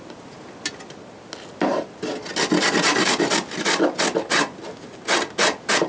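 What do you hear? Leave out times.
A knife chops onion on a wooden board for a few strokes.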